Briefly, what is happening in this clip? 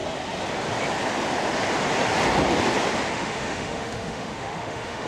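Small waves breaking and washing up on a sandy beach.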